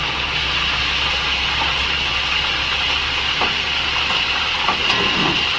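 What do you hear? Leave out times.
Chicken pieces deep-frying in oil in a large pot.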